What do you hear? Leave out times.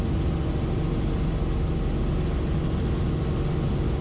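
Helicopter in flight: loud, steady engine and rotor noise with a low, even pulsing.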